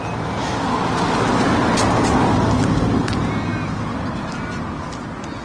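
A car passing by on the street: its road noise swells to a peak about one and a half seconds in, then fades away over the next few seconds.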